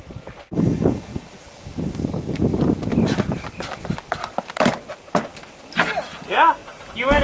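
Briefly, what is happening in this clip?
Footsteps of a pole vaulter running his approach down the runway.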